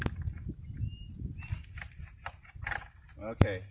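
Small clips being fastened by hand on a dog's restraint, with light fumbling and a short click just after the start, then one sharp click about three and a half seconds in as a clip snaps shut.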